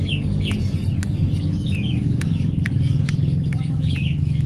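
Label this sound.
lovebird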